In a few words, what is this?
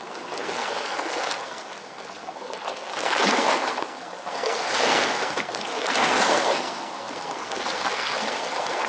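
ocean waves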